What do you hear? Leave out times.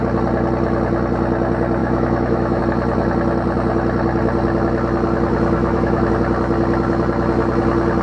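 A boat's engine running at constant speed: a steady, unchanging drone with an even low throb.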